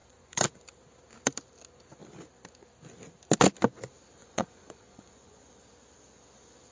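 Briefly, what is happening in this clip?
Honeybees buzzing steadily around the hives.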